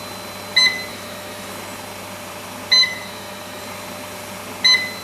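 Touchscreen control panel of a PCB sawing machine giving short high beeps as keys are pressed: four identical key-press beeps at uneven intervals while the sawing offset is entered.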